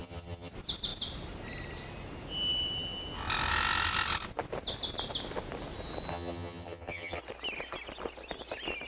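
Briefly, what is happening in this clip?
Nature ambience with a calling animal.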